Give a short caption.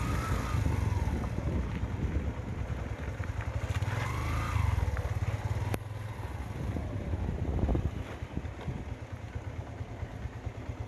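Motorcycle engine running at low speed as the bike rolls along.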